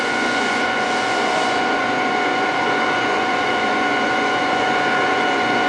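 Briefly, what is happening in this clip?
Cincinnati Gilbert Model J horizontal boring mill running under power.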